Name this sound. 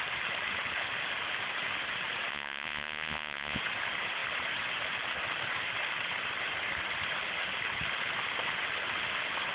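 ambient noise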